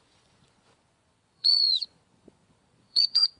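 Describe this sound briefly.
Gundog whistle blown as commands to a springer spaniel pup.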